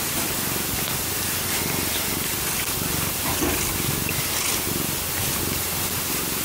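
Domestic cat purring softly and steadily while being brushed with a rubber grooming brush, with a few faint clicks.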